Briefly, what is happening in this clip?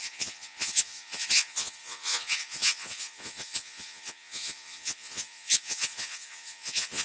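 Rapid, irregular clicks and small metallic rattles of screws and sheet-metal parts being handled as a beige Power Mac G3 case is taken apart for a motherboard swap, over a faint steady high tone.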